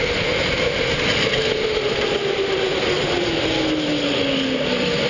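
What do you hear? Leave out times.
Onboard sound of an electric go-kart at racing speed: a steady motor whine over rumble and rattle from the chassis.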